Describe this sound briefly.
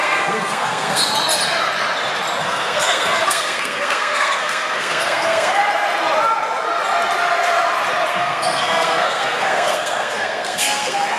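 Live basketball game in a gym hall: the ball bouncing on the hardwood floor in a run of short knocks, over a steady din of players' and spectators' voices.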